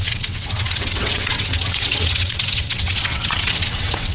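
Water spraying from a garden hose onto a person and splashing off him, a steady rush broken by small irregular splashes.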